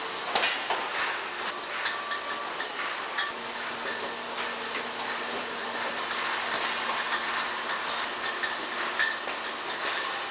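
Brewery bottling and packaging line running: a steady mechanical clatter with frequent sharp clinks and knocks from glass beer bottles jostling along a conveyor and the case-packing machinery.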